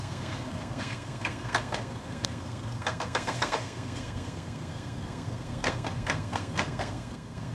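Typing on a keyboard: three short runs of quick key clicks, over a steady low hum.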